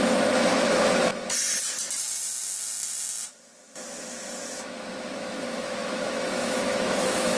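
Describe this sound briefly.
MIG welding arc on steel, a steady hiss with a constant hum, welding in the nut-and-tube assembly.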